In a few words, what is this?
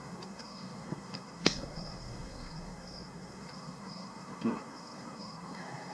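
insect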